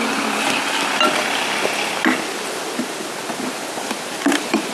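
Separate hard blows of a long-handled striking tool on a large chainsawn oak log, working the split open. One comes about a second in and another at about two seconds, and three follow close together near the end. The first ones ring briefly like metal.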